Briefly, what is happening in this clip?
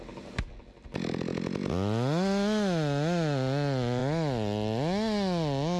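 Stihl MS 462 two-stroke chainsaw running at high revs through the fir trunk, in several stretches that cut off abruptly.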